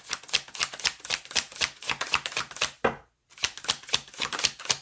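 A deck of tarot cards being shuffled by hand: a fast run of crisp card clicks, broken by a brief pause about three seconds in.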